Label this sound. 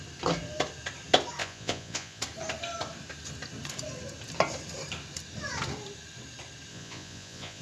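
water tap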